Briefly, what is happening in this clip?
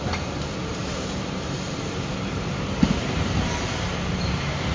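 Steady street traffic noise, a low engine hum under an even wash of sound.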